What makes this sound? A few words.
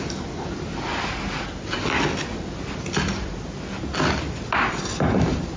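handling noise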